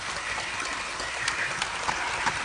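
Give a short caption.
HO scale (1:87) model train of fourteen cars rolling past close by, its wheels clicking over the track.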